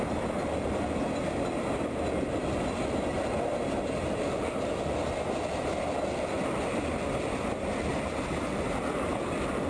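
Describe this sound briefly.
Freight train of tank cars rolling past close by: a steady rumble and clatter of steel wheels on the rails.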